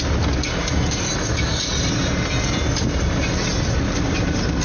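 Inside a moving vehicle on a rough dirt road: steady engine and tyre rumble, with the cab rattling and knocking over the bumps.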